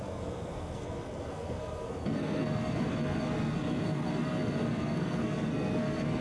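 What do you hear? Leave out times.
HondaJet light business jet in flight.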